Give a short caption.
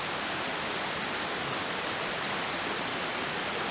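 Small waterfall cascading over stepped rock ledges: a steady rush of falling water, the creek running relatively low.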